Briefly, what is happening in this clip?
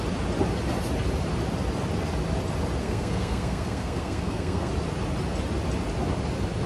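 Long Underground station escalator running: a steady low rumble, with the broad hum of the station hall around it.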